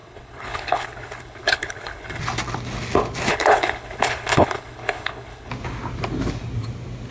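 Handling noise from a Bianchi M12 nylon military holster and magazine pouch: nylon fabric rustling with scattered small clicks and knocks, the loudest pair a little past two and a half seconds in as the holster's flap is lifted.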